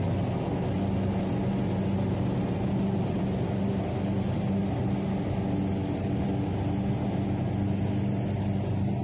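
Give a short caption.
Tractor and tractor-driven Shakeel straw reaper running steadily under load, cutting and chopping wheat straw and blowing it into a trolley: a loud, even drone with a wide rushing noise over it.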